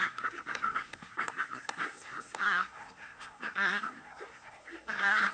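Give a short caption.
A flock of domestic ducks quacking, many loud calls overlapping in rapid succession.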